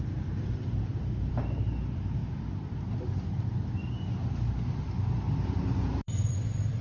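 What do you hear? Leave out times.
Steady low rumble of road traffic.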